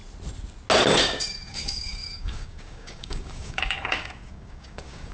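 A metal engine part set down on a hard metal surface: one sharp clink about a second in that rings for over a second, then a few lighter metal-on-metal clinks.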